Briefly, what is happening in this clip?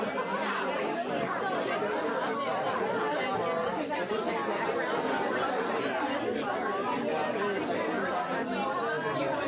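Chatter of many people talking at once: a steady hubbub of overlapping conversations in a lecture hall.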